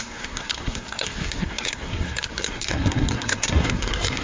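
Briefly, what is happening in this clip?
Mountain bike riding over a rough dirt trail: steady tyre and frame rumble.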